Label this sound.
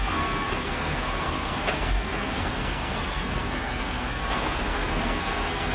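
reversing beeper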